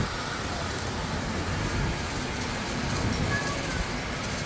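Steady low rumble of outdoor city background noise, with faint voices of people nearby.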